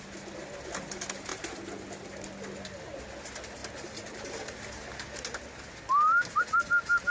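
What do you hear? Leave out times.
Budapest highflyer pigeons cooing, low wavering coos repeating again and again.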